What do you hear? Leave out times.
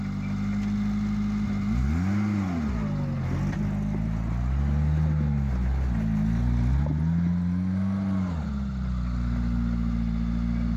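A Suzuki four-wheel drive's engine revving up and down again and again as it crawls over rocks and roots off-road, steady for stretches between the revs.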